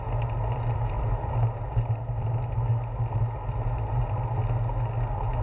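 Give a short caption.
Steady, loud wind rush and road rumble picked up by a handlebar-mounted GoPro Hero 4 on a moving bicycle, with no breaks or distinct events.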